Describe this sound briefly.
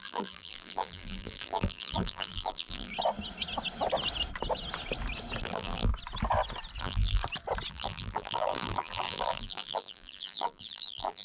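A brood of young chicks peeping almost without pause in high, short, falling chirps while their hen clucks among them, with scattered knocks and scuffs as the birds peck at feed.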